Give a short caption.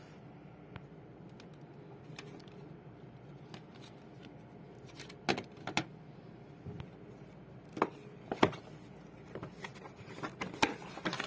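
A cardboard box being opened by hand and plastic-bagged contents crinkling and rustling as they are lifted out, with scattered light knocks and clicks.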